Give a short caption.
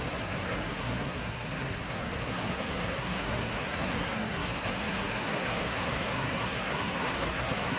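Whitewater of the Chelan River falls rushing steadily and loudly through the rapids.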